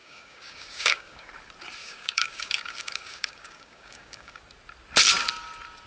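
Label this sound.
shotgun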